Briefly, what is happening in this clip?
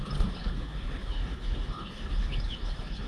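Birds calling.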